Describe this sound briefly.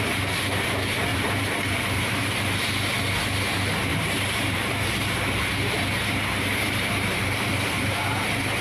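Beef ribs sizzling steadily in a hot grill pan.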